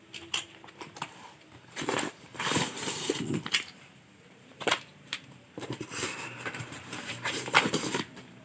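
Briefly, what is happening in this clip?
A cardboard parcel being torn open and vacuum-sealed plastic pouches handled: irregular rips, crinkles and taps, with several longer tearing stretches.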